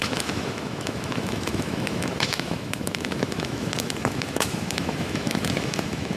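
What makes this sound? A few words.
campfire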